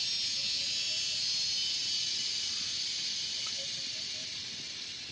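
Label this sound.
cicada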